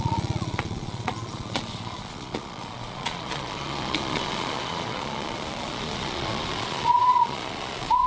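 A motorbike engine running close by at the start and fading away over the next few seconds, with light clicks and rustles of handling. Several short whistled notes come near the end.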